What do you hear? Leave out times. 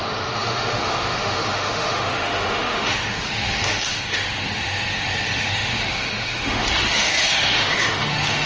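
Hot-air rework station blowing at maximum airflow over a laptop's AMD processor to reflow its solder balls: a steady rushing hiss.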